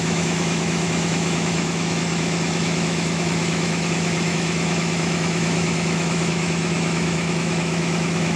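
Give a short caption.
Band sawmill running steadily, with a constant motor hum over the hiss of the blade sawing lengthwise through a large trembesi (rain tree) log.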